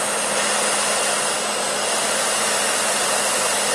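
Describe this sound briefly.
Hair dryer running steadily: an unbroken rush of blown air with a steady low motor hum underneath.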